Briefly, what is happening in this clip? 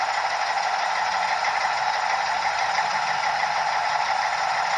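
Sound-equipped model SU46 diesel locomotive playing its diesel engine idling sound through its small onboard speaker: a steady drone with little bass.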